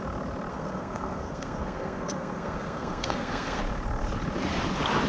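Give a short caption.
A distant motor drones steadily with an even low hum.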